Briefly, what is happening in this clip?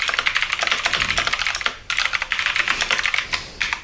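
Fast typing on a computer keyboard.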